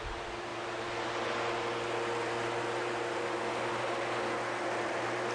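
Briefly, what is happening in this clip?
Steady, loud machine noise.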